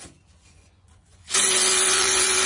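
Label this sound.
hammer drill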